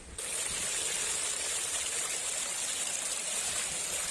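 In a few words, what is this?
flowing water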